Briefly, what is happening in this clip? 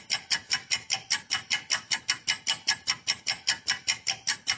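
Clock ticking.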